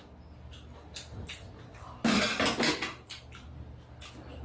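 Metal spoons and chopsticks clinking and scraping against ceramic bowls during a meal, in scattered short ticks. About two seconds in comes a louder burst lasting under a second.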